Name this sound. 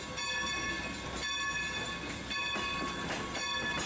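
locomotive bell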